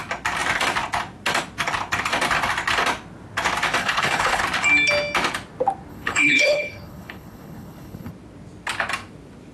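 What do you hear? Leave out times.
Computer keyboard typing in irregular bursts.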